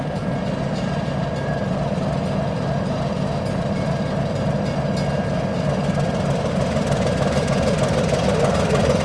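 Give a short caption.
Baldwin S12 switcher locomotive's diesel engine running at a steady low throttle as the locomotive rolls slowly past.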